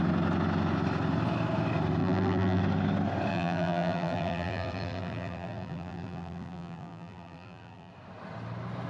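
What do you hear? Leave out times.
Scania T530 V8 truck with an open exhaust, driving past under power.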